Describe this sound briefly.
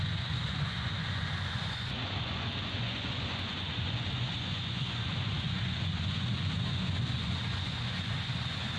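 Jet engines of a B-52H Stratofortress, its eight TF33 turbofans running at high power: a steady loud roar with high whining tones.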